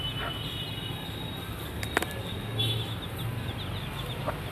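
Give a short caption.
Week-old chicks peeping: high, thin cheeps in three short spells.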